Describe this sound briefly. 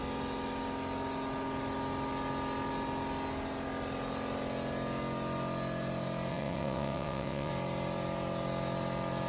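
A 3 HP air compressor running steadily, with the hiss of a gravity-feed spray gun spraying paint.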